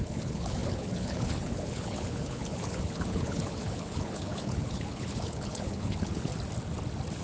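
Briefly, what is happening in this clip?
Wind buffeting the microphone aboard a small sailboat: a low, uneven rumble that holds steady throughout.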